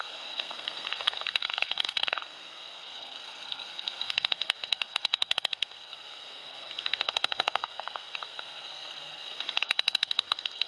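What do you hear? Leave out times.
Pipistrelle bat calls heard through a bat detector.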